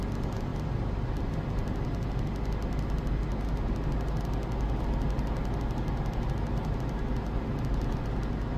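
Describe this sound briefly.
Steady road noise of a car being driven, heard from inside the cabin: a low engine hum and tyre noise on asphalt, holding level throughout.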